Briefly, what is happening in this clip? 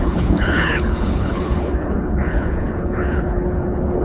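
Crows cawing.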